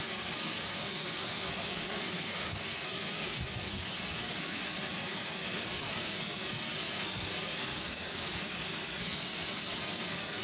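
GWR Hall class steam locomotive standing with its safety valves blowing off steam: a steady, unbroken hiss.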